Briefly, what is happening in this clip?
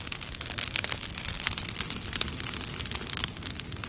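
Wood fire crackling in a fireplace: many small irregular pops and snaps over a soft hiss.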